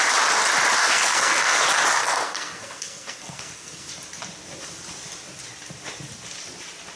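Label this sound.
applause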